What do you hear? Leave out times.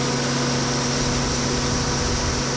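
Steady machine noise with several held tones, running without a break.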